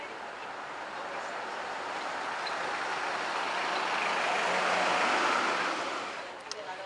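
A motor vehicle driving past on the road, growing louder to a peak about five and a half seconds in and then fading quickly.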